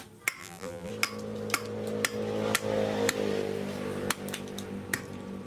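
Repeated chops of a large machete-like knife into a wooden root, about two sharp strikes a second. A steady low hum, like a motor, runs under the chops from about half a second in and fades near the end.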